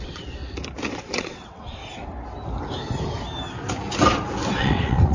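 Handling noise as junk is picked up and moved on a deck: rustling and scraping with a few sharp knocks, and a few faint high chirps in the background.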